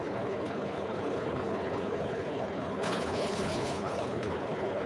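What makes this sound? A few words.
charcoal forge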